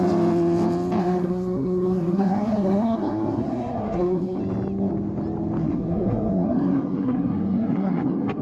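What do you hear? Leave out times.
Two drag-racing cars, a red Honda Civic hatchback and a white car, launching off the line and accelerating hard.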